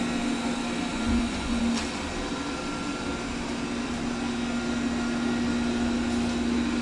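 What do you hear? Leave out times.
Honiture Q5 robot vacuum cleaner running on its vacuum cycle: a steady motor hum with a constant low tone, broken by a few short clicks.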